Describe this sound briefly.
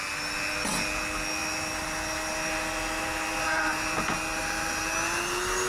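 Handheld rotary tool running at high speed with a faint, steady whine while cutting a mounting hole in a plastic plate.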